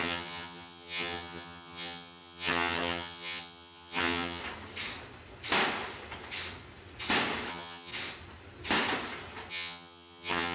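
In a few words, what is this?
power hammer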